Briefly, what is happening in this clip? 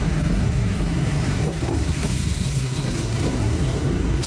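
A motor running steadily with a low hum.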